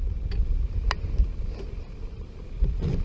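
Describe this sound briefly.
Wind buffeting the camera microphone, a steady low rumble.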